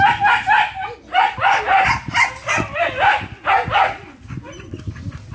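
Dogs barking: a rapid run of short barks, two or three a second, that eases off near the end.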